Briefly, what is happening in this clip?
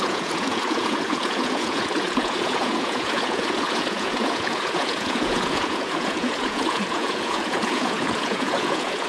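Water rushing and splashing steadily where a culvert's outflow pours into a river.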